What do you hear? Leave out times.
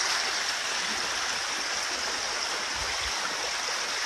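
Rushing water of a stream or small river flowing steadily: an even hiss with no pitched sounds.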